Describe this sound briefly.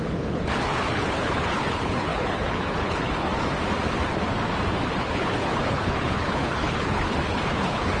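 Rushing water of a fast mountain trout stream running over rocks: a steady, loud rush of water noise.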